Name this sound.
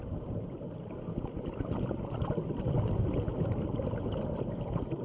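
underwater noise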